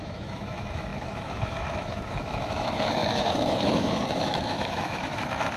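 Skateboard wheels rolling on asphalt: a steady rolling rumble that swells about three to four seconds in, then eases.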